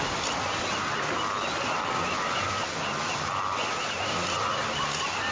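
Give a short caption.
A wildebeest herd calling in a continuous chorus of nasal honking grunts, many animals overlapping.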